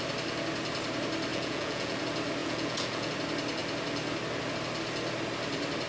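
Steady machine hum with a hiss, running throughout, and two sharp clicks: one a little after two and a half seconds in and another about three seconds later.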